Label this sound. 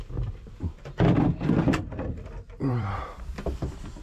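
knocking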